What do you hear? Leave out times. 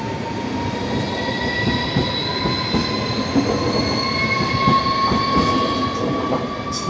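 Italo high-speed electric train pulling out past the platform.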